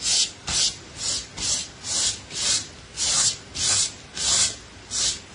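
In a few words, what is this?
paintbrush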